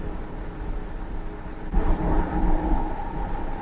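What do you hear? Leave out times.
Car interior noise while driving at expressway speed through a road tunnel: a steady low road and engine rumble with a faint hum.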